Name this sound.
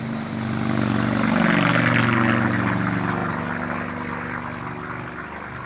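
vehicle engine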